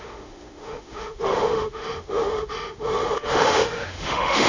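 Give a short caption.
A person slurping and chewing instant cup noodles in broth, in several noisy slurps.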